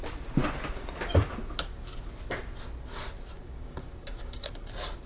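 Scattered light clicks and taps from handling an opened MacBook Air, its metal case and parts knocking softly against the bench and hands.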